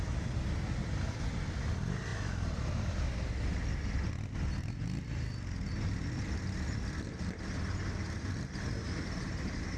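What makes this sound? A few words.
military vehicles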